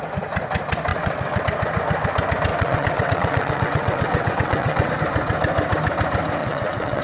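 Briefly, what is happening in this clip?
Small tractor's engine running with a fast, even beat as it pulls a disc plough through the soil.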